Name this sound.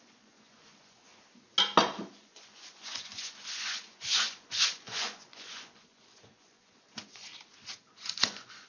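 knife chopping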